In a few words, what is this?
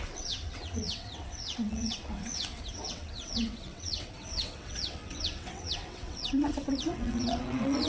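chicken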